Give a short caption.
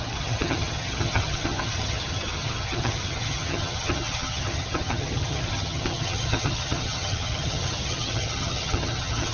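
Chopped onions sizzling with a steady hiss in oil in a nonstick pan while being stirred with a silicone spatula, their water cooking off as steam.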